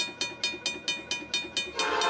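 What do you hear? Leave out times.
Approaching diesel freight train led by a CN EMD SD75I locomotive.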